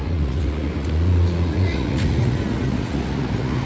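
Low, steady rumble of a motor vehicle's engine or passing road traffic, swelling a little about a second in and easing off toward the end.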